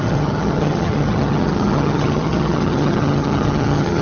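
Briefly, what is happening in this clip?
Engine and road noise inside an old school bus cruising at highway speed: a loud, steady drone whose engine tones drift slowly up and down in pitch.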